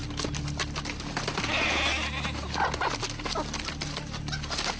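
Chickens in a coop squawking in alarm, with scratchy scrabbling and rustling, as army ants swarm over them. A low steady drone runs underneath.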